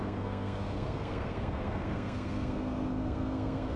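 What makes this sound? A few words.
motorcycle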